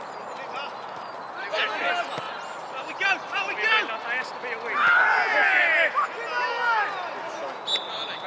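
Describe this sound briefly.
Men shouting across an amateur football pitch over open-air background noise.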